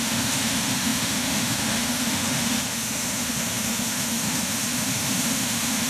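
Chicken and coriander frying in a pan on a gas stove, a steady sizzle over a steady low hum.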